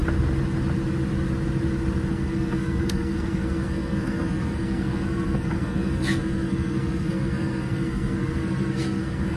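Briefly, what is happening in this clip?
Boeing 787-8 cabin noise while taxiing, heard from inside the cabin: the GEnx engines at idle as a steady hum and rumble with a few constant tones.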